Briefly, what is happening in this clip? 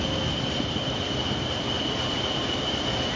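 A Southern Railway Urie S15 steam locomotive moving slowly past over a standing Class 20 diesel locomotive, which idles with a constant high whine and a low hum.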